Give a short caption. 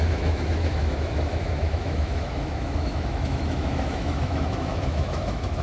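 Freight train of autorack cars rolling past, a steady rumble and clatter of steel wheels on the rails.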